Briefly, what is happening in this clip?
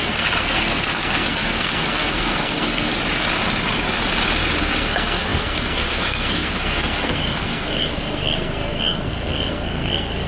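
A frog calling from the floodwater.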